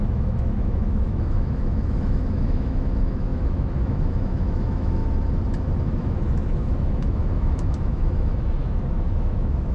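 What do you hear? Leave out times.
Scania S770's V8 diesel running steadily at cruising speed, heard inside the cab as an even low rumble with tyre and road noise.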